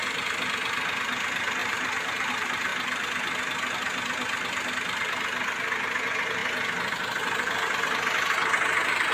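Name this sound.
tractor engine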